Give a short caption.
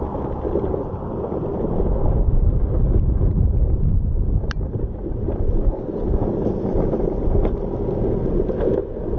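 Wind buffeting the microphone of a shoulder-mounted action camera while riding through the streets.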